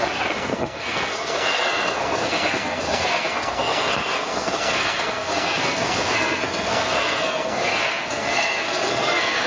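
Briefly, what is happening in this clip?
Double-stack intermodal container train passing close at speed: a steady loud rush of wheels and cars with a rhythmic clatter of wheels on the rails, and a steady ringing tone from the wheels running through it.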